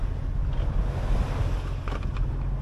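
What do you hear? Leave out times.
Wind and sea noise aboard a sailing yacht under way: wind buffeting the microphone over a steady low rumble, with water washing past the hull.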